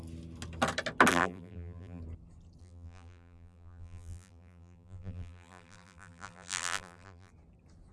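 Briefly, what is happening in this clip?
Kayak paddle being picked up and stroked.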